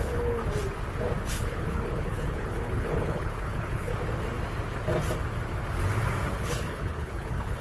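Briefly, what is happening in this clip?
Heavy earthmoving machine's diesel engine running loud.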